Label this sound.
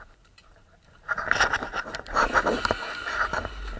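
motorcycle engine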